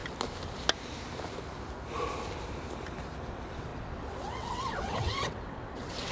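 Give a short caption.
Zipper on the door of a Quechua MH100 Fresh & Black camping tent being zipped shut, with a few clicks and rustles of the tent fabric.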